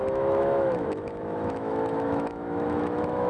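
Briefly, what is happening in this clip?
Audi RS5's 4.2-litre V8, fitted with a Quattro GmbH exhaust and heard inside the cabin, at full-throttle acceleration through the gears. The engine note rises steeply in each gear.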